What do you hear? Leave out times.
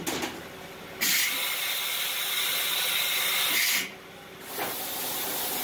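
Coolant and air spraying inside a Doosan NHP 6300 horizontal machining center's enclosure, hissing in short bursts.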